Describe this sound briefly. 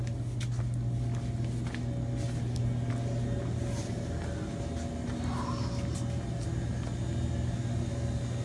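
A steady low hum and rumble, with a few faint clicks scattered through it.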